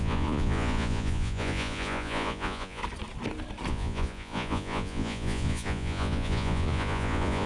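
Santa Cruz Hightower LT mountain bike descending a rough, icy and snowy trail: tyres rolling over snow and ice, with a steady run of irregular clatters and knocks from the bike over a low rumble.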